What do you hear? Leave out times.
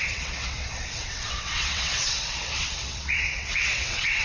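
A bird calling.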